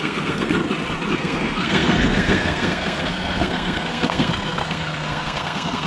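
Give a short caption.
Straight-axle Traxxas TRX-4 '79 Bronco RC crawler driving along a trail: its electric motor and gears whine, the pitch rising and falling with the throttle, with scattered small crunches from the trail.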